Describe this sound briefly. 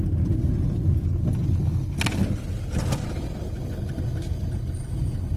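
A car driving, heard from the moving car: a steady low rumble of engine and road noise that grows louder and softer a few times.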